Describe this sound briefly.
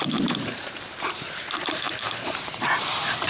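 Pack of Siberian huskies eating raw meat: irregular chewing and crunching of meat and bone.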